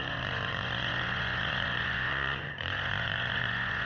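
Single-cylinder four-stroke engine of a 1984 Honda ATC 200M three-wheeler running under throttle as it is ridden through snow. Its pitch drops briefly a little under three seconds in, then picks up again.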